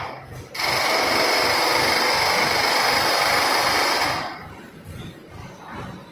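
A loud, steady mechanical whirring in two stretches: a brief one at the start, then a longer one of nearly four seconds from about a second in that cuts off sharply near the middle, leaving a low rumble.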